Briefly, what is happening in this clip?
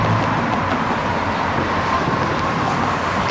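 Road traffic on a steel truss bridge: cars driving past, a steady noise of tyres and engines.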